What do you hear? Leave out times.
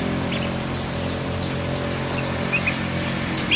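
Ducklings peeping: many short, high calls scattered throughout, a few at a time, over a steady low hum.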